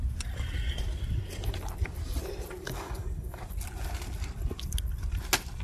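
Footsteps on a dirt road under a steady low rumble of wind on the microphone, with a few faint scuffs and clicks.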